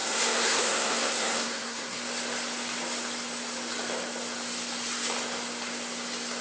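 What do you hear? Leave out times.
DHC2000 oxy-acetylene torch cutting steel.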